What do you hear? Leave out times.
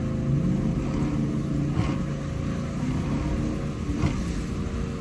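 Wind rushing in through an open window of a Dodge Challenger R/T at highway speed, with tyres hissing on the wet road and the car's 5.7-litre HEMI V8 droning steadily underneath.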